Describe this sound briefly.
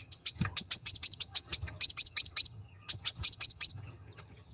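A caged male brown-throated sunbird (kolibri kelapa) singing hard and continuously.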